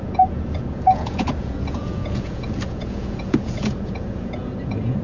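Steady low hum of a Ford's idling engine heard from inside the cabin during a slow parking manoeuvre, with a light regular ticking and two sharp clicks about half a second and half a second in.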